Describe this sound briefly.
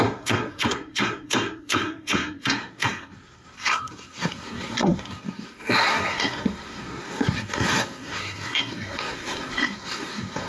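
Hammer blows knocking the remains of a rivet out of a steel suspension bracket.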